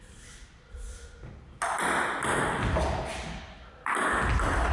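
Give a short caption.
Table tennis rally: a celluloid ball clicking back and forth off the bats and the table in quick, irregular sharp knocks that ring on in a large hall.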